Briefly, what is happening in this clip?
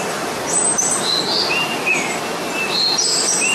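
Birds chirping.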